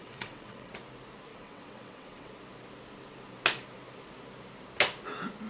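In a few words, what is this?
laptop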